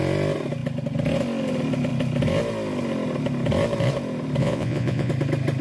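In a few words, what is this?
dirt bike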